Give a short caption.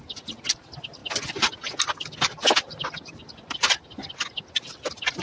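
Irregular light metallic clinks and scrapes of hand tools, a screwdriver and a small wrench, working on the rocker arms and valve gear of an engine being assembled.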